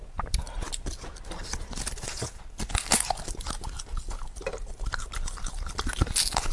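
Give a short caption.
Close-miked mukbang eating sounds: a person chewing food with a run of sharp crunchy bites.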